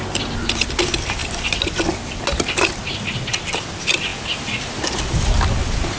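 Split wood sticks clicking and knocking against lumps of charcoal as they are laid in a small charcoal stove to start the fire, a run of light irregular clicks.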